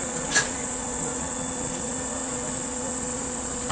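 Steady motor hum from a fly ash brick-making machine, with a faint high hiss over it. Two short knocks, about half a second in and near the end.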